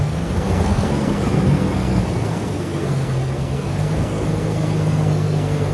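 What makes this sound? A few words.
jeep engine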